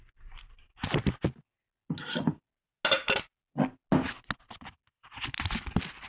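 Handling noise around an open glass jar of coconut oil: a series of about six short scraping, rustling bursts with sharp clicks, separated by brief gaps.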